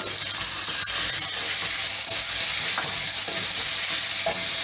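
Tomato base sizzling in a frying pan as potato chunks are stirred through it with a wooden spoon, with a few light knocks of the spoon against the pan.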